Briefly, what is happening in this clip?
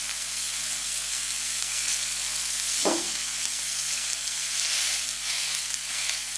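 Beef tenderloin steaks sizzling steadily as they sear on a hot flat pan over a high gas flame, pressed down with tongs to brown the paler sides. The sizzle swells and eases.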